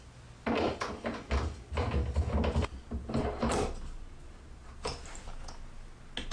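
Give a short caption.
Hammer driving a wooden dowel into a stack of glued plywood discs.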